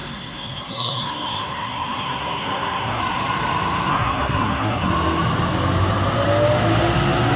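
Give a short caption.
Double-deck electric passenger train pulling out.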